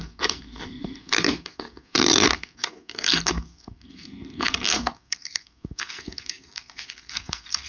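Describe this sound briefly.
Hands handling a Samsung Galaxy S22 Ultra cardboard box and tearing at its seal: a long run of irregular scrapes, taps and rustles with short pauses between.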